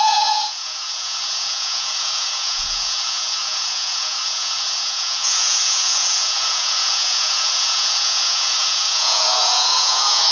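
Steam locomotive sounds from a sound-fitted OO gauge model of an SE&CR C Class: a whistle blast that ends about half a second in, then steady steam hiss that gets louder about five and a half seconds in.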